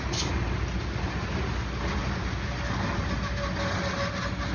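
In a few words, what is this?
diesel locomotive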